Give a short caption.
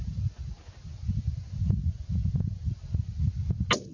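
Wind buffeting the microphone outdoors: a loud, gusting low rumble that rises and falls irregularly. A few sharp clicks and knocks come through it.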